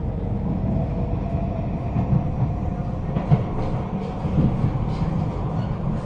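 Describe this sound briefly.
Traction motor whine of a Kawasaki–CRRC Sifang C151A train, heard inside the carriage and described as echoey, rising slowly in pitch as the train gathers speed. It runs over a steady rumble of wheels on rail.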